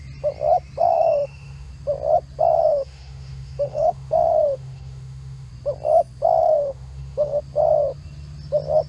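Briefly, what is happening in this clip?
Spotted dove cooing.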